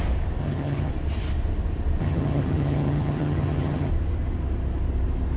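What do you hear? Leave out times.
A long consist of BNSF diesel-electric locomotives rolling slowly past, their engines running with a low steady rumble and several engine tones that shift in pitch. A few sharp clanks are scattered through.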